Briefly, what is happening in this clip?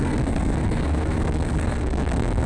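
Brushless motors of a 3-inch FPV quadcopter, heard loud through its onboard microphone, whining over a heavy rush of noise, the pitch climbing and falling several times as the throttle changes.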